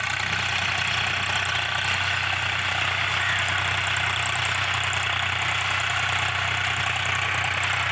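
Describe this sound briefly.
A tractor's diesel engine running at a steady speed.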